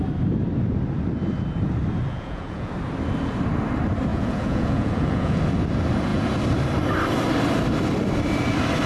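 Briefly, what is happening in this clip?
Spartan aerial ladder fire truck's diesel engine running loudly as it pulls out and drives off on a call.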